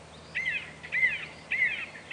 Chemin des Ronferons, Merville-Franceville-Plage, France - Different birds
Différents birds during the Covid-19 pandemic, Zoom H6 & Rode NTG4+